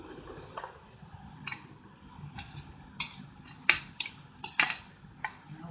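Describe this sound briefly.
Stainless-steel cookware clinking and scraping as okra chutney is scooped from a pan into a steel dish.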